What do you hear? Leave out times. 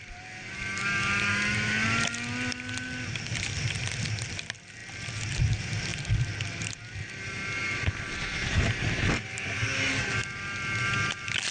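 Polaris snowmobile engine running under throttle on a trail ride.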